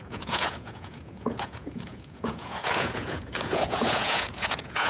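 Paper rustling and crinkling picked up by an unmuted microphone on a video call: irregular scratchy rustles that grow denser and louder after about two and a half seconds.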